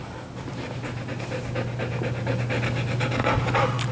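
An eight-month-old golden retriever panting rapidly and evenly, over a steady low hum.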